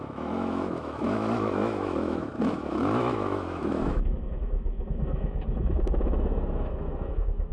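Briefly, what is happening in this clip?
Dirt bike engine revving up and down over and over as it is ridden over rough rock.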